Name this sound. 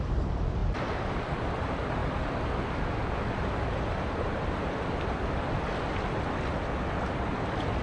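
wind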